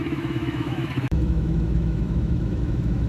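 A motor vehicle's engine running steadily while driving along a road, with a pulsing low hum. About a second in, the sound changes abruptly and the low engine note becomes stronger.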